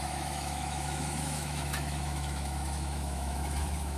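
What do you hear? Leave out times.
John Deere tractor engine running steadily as the tractor pulls a groover cutting irrigation furrows between corn rows.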